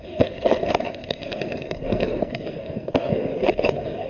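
Airsoft guns firing single shots: about six sharp snaps at uneven intervals, two close together early, one near a second in, then three in quick succession in the last second.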